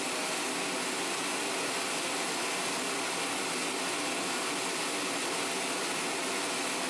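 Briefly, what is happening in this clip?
iHome AutoVac Nova self-empty base running its suction motor, emptying the robot vacuum's dustbin into the base.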